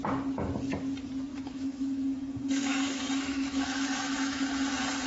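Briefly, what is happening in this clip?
Shimpo VL Whisper potter's wheel humming steadily.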